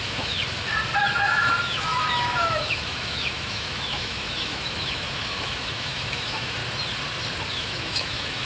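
A rooster crows once about half a second in, a crow lasting about two seconds that ends on a falling note. Under it, short high chirps repeat about twice a second.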